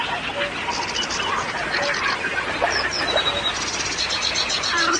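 Small songbirds singing in a reed bed: fast runs of short, high repeated notes about a second in and again near the end, with scattered chirps over a busy background of other calls.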